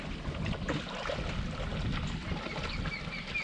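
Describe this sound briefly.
Low rumble of wind and water at the shoreline.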